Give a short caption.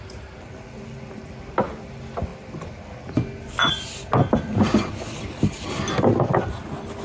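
Tableware knocking and clinking on a wooden table as a meal is served: plates, glasses and a metal serving tray set down and handled.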